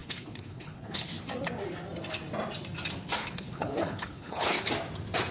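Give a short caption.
A metal T-handle wrench clinks and scrapes against the exhaust header nuts at a motorcycle's cylinder head as the silencer is unbolted. The sound is a run of short, irregular metallic clicks.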